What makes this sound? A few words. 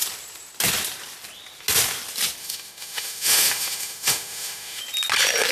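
leaf litter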